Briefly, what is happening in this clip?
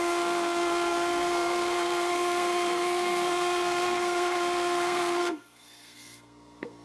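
Valveless propane pulsejet running with a loud, steady, buzzing drone.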